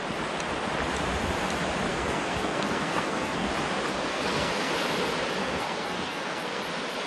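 Sea surf washing on the shore: a steady rushing hiss that swells and eases back around the middle.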